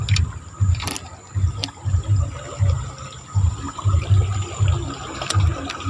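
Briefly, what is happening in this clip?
River water splashing as a fishing lure is worked back across the surface.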